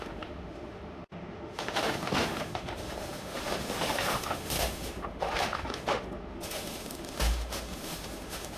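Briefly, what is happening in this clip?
Paper shopping bag and clear plastic shirt packaging rustling and crinkling as they are handled, with sharp crackles and a few soft thumps against the table.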